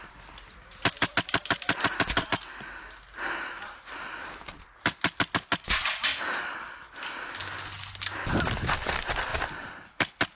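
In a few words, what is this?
airsoft rifle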